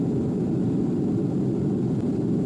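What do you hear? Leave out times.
Jet airliner cabin noise in flight: the engines and rushing airflow heard from inside the cabin as a loud, steady, low rumble.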